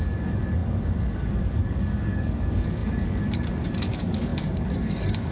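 Airbus A320 heard from inside the cabin on its takeoff roll and liftoff: a loud, steady rumble of the engines at takeoff power and the wheels on the runway, with a thin steady whine over it. A run of sharp clatters comes in about three seconds in, near the moment of liftoff.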